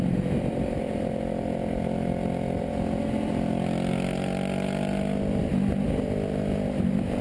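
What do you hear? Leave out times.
Sport motorcycle engine heard from the rider's helmet, pulling hard through the gears and backing off for corners, its pitch rising and dropping again and again, over a steady wind rush.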